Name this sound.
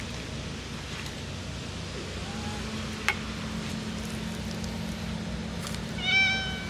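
cat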